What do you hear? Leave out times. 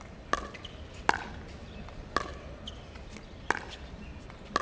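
Pickleball paddles striking a hard plastic pickleball back and forth in a long rally.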